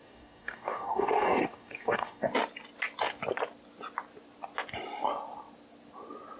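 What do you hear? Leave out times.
A spoon clinks and stirs in a glass bowl of mulhoe, Korean cold raw-fish soup.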